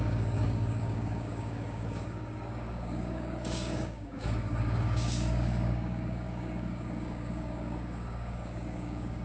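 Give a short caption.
Diesel engine of an ACE 14XW pick-and-carry crane running, its pitch rising and falling as the engine works while the crane moves and raises its boom with a load.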